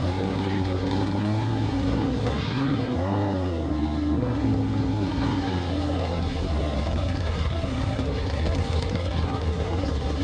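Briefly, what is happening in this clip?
Drag-racing cars' engines running at the starting line, a loud steady rumble.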